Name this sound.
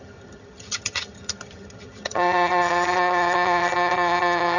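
vortex mixer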